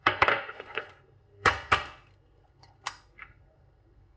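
Eggs being cracked against glass: two pairs of sharp knocks with a clink, followed by a few lighter taps and clicks of glass.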